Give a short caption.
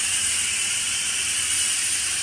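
Pressure-washer foam lance spraying snow foam onto a truck: a steady hiss of spray, with a faint low hum underneath.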